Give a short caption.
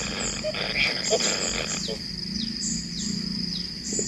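Kingfisher nestlings begging for food with harsh, rasping calls.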